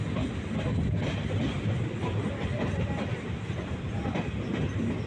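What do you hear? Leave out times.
Passenger train running along the rails, heard from an open carriage door: a steady rumble and clatter of wheels and carriages.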